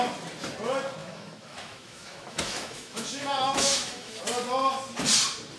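Men's voices calling out, broken by a few short sharp noises, the clearest about two and a half seconds in.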